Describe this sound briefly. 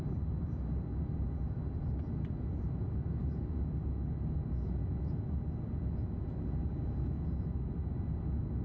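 Airbus A350 cabin noise in the climb after takeoff, heard from a window seat over the wing: a steady low rumble of the Rolls-Royce Trent XWB engines and rushing air, with faint steady high whine tones above it.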